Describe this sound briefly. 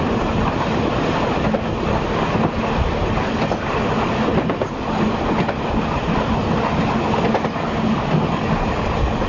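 Taiwan Railways Chu Kuang express passenger car running on the rails, heard from inside the rear parlor car: a steady rumble with a low hum and scattered clicks from the wheels passing rail joints.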